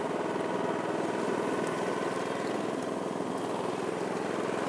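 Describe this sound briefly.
The small engine of a motorised tow dog (a compact tracked snow tractor) running steadily under load as it hauls through deep snow. A few sharp knocks and swishes cut in as snow-laden branches strike the machine and rider.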